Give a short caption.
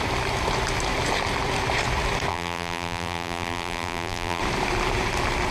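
Steady rain falling, with scattered drops ticking sharply close by.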